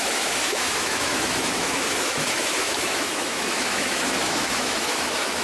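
Steady rush of moving water, waves or flowing water washing continuously.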